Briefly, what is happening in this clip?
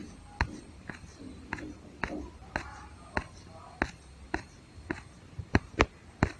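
Tailoring scissors cutting through kurti cloth.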